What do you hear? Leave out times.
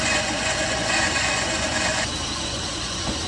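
Cue lathe running steadily with its motor humming.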